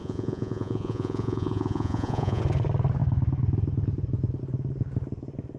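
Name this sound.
motorcycle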